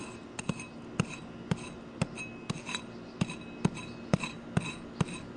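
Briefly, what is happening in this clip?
Small metal hoe chopping into dry, hard clay soil.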